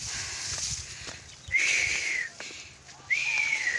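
Two loud, close whistles, each a single clear note that jumps up and then slowly sags in pitch. The first comes a little under two seconds in and the second near the end.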